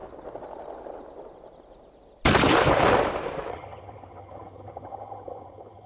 Wimmera River, rifle shot, (Sean OBrien)
Quantong VIC, Australia